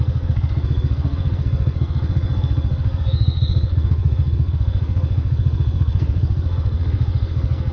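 Motorcycle engine running at a steady low speed, with a rapid, even low pulsing and no revving.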